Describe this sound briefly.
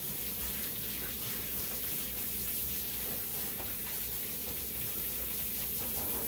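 Steady running water from a bath sprayer, washing a dog in a grooming tub.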